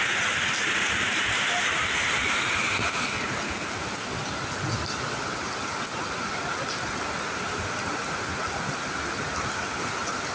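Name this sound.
rain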